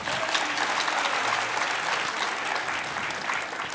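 Audience applauding, a dense patter of hand claps that sets in at once and fades out near the end.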